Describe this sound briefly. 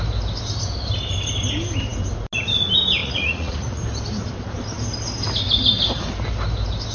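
Wild birds singing and chirping in repeated short phrases.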